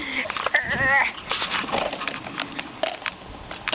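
Short knocks and rustling from a romping puppy and a moving hand-held camera, with a loud, quivering cry lasting about half a second around a second in.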